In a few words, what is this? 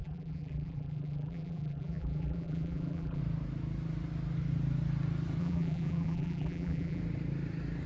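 vehicle engine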